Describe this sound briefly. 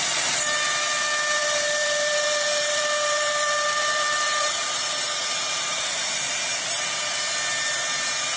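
Four-spindle CNC router running.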